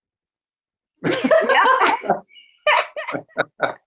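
People laughing over a video call. After about a second of silence a burst of laughter breaks out, then settles into short rhythmic 'ha-ha' pulses.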